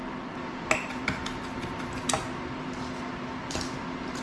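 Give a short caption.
Small hard clicks and clinks of tools and parts being handled on a work table.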